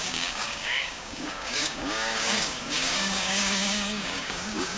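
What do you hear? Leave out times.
Two-stroke motocross dirt bikes revving hard around the track, several engines overlapping, their pitch climbing and dropping again and again as the riders work the throttle and shift.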